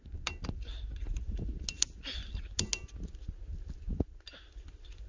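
Sharp metallic clicks and taps of a screwdriver prying at a truck wheel hub's dust cap, a handful of irregularly spaced strikes over a low rumble.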